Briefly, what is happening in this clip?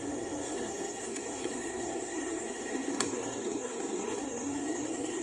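Steady machine hum made of several even tones.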